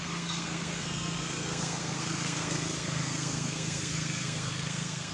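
A steady low engine hum, like a passing motor vehicle, growing louder towards the middle and easing near the end, over a constant background hiss.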